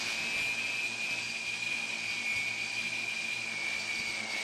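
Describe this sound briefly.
Multicopter's electric motors and propellers whining steadily, heard close up from a phone mounted on the craft; the high whine shifts slightly up and down in pitch as it flies.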